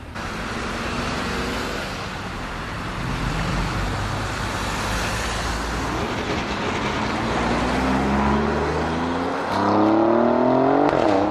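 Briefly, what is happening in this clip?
Alfa Romeo Giulia Quadrifoglio's 2.9-litre twin-turbo V6 accelerating hard through the gears.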